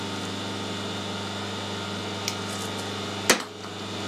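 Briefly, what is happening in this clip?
Metal lathe running with a steady electric hum.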